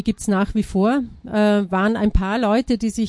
Innstraße, Innsbruck, Österreich - Speakers Corner: Elke Rauth Publisher of dérive.at
Innsbruck, Austria, 15 June 2018